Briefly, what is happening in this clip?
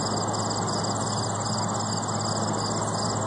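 Insects chirping steadily, crickets among them: a rapidly pulsing chirp and a higher continuous trill, unbroken throughout.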